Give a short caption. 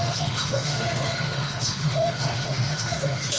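Water draining down through a packed column of coarse grains into a glass aquarium tank: a steady trickle with scattered drips, slowed by the grain pack's lower permeability.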